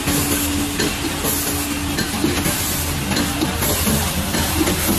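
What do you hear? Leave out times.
Semi-automatic aluminium foil container press running steadily.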